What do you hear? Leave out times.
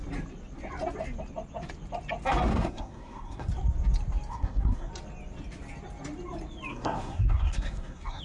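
Birds calling around a courtyard.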